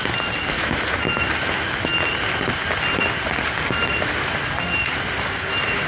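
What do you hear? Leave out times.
Footsteps on a wet, muddy dirt trail.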